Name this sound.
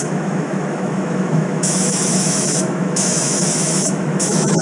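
spray gun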